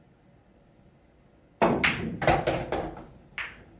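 Pool shot hit hard: a sharp cue strike on the cue ball about two seconds in, then a quick run of clacks and knocks as the balls hit each other and the cushions on a two-rail kick, and one last knock about a second and a half later.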